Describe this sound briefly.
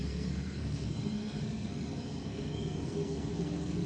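Cabin noise of a VMZ-5298.01 trolleybus in motion: a steady rumble of the running gear and road with the electric traction drive's whine slowly rising and falling in pitch as the bus speeds up and slows.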